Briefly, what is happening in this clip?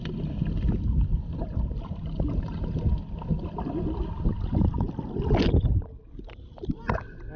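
Muffled rumble and bubbling of swimming-pool water heard underwater.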